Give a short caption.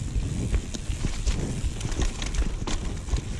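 Mountain bike riding fast down a dirt forest trail: wind rumbling on the microphone over the tyres on the dirt, with frequent clicks and rattles from the bike over stones and bumps.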